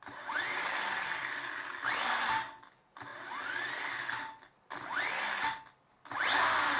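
Brushless motor and four-wheel-drive drivetrain of an MJX Hyper Go 16210 RC car, upside down with its wheels spinning free, blipped on the throttle about five times. Each burst is a whir with a whine rising in pitch, and each cuts off sharply as the throttle is released and the brake is tested.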